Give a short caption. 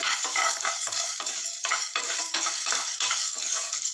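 A wooden spatula stirs toor dal and urad dal roasting in a non-stick frying pan. The lentils rattle and scrape across the pan in many quick small clicks over a steady hiss.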